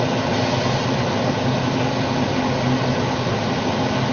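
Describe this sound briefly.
Metal tongs clinking a few separate times against a frying pan and plate as noodles are lifted across, over a steady mechanical hum.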